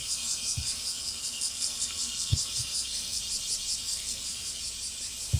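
Cicadas shrilling in a steady, quickly pulsing high chorus. A few brief low thumps sound near the start, about halfway and near the end.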